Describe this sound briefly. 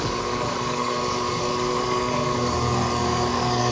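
Homemade lawn mower driven by an angle grinder motor, running under load as it cuts grass, with a steady high-pitched whine.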